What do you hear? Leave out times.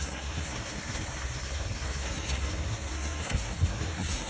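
Heavy rain pouring steadily with a dense, even hiss.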